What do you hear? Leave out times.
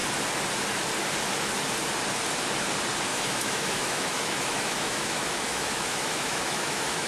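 Heavy rain pouring steadily onto a flooded street, a constant hiss of water.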